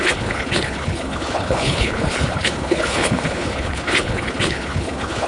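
Wind and water rushing past a small sailing boat running through a choppy sea in a strong wind, with occasional short splashes against the hull.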